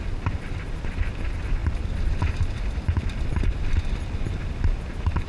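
Mountain bike rattling and clacking as it rolls down a rough dirt trail, with irregular sharp knocks over a low rumble.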